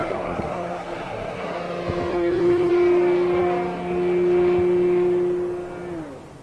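Electric motor and APC 12x8 propeller of a Hangar 9 P-47 Thunderbolt RC model on 6S power, flying overhead: a steady, even-pitched drone that swells twice as the plane passes. Near the end it falls in pitch and dies away.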